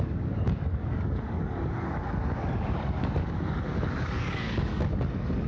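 Distant aerial fireworks going off as scattered sharp bangs, over a steady rumble of car traffic passing close by on the bridge.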